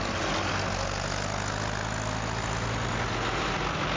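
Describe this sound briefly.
Diesel engines of a line of older farm tractors, a Ford and a John Deere among them, running steadily as the tractors drive past one after another at low road speed.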